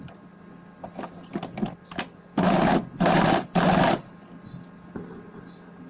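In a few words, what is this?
sewing machine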